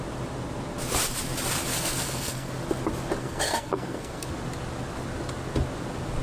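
A bundle of wooden fish-cake skewers being handled: a rustling clatter about a second in, then a few sharp light knocks as the skewers are gathered and knocked on a wooden cutting board. A steady fan hum runs underneath.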